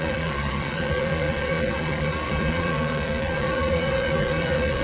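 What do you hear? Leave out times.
A desktop computer running: a steady whirring hum from its fans and drives, with a constant whine held throughout.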